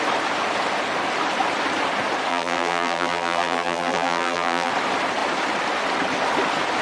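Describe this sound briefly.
Fast-flowing spring-fed water rushing and splashing, churning into white foam; a steady, unbroken rush.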